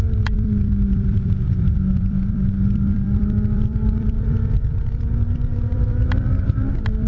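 Ferrari 458 Italia's 4.5-litre V8 heard from inside the cabin at track speed, over heavy road and wind rumble. The engine note drops right at the start, climbs slowly through a corner, then steps up sharply about six and a half seconds in, with two sharp clicks.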